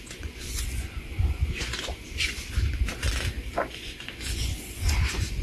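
Pages of a large photo book being handled and turned: a few short paper rustles with soft low bumps from the hands on the book.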